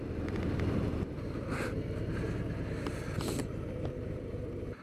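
Harley-Davidson Sport Glide's Milwaukee-Eight 107 V-twin engine running steadily at low road speed through its stock, quite quiet exhausts. The sound drops away suddenly near the end.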